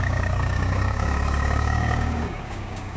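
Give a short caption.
Diesel engines of a JCB 3DX backhoe loader and a Swaraj 735 tractor running steadily.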